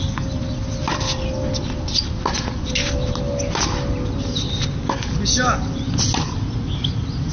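Tennis ball hit back and forth with rackets in a baseline rally on a hard court: a string of sharp pops from racket hits and ball bounces, about one every second. The three loudest come from the nearby racket, about two and a half seconds apart.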